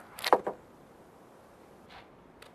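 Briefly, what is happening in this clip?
Bow saw cutting through a log: quick, steady push-pull rasping strokes in three runs broken by short pauses. A single loud sharp crack ends the first run, and a lighter knock comes just before the last.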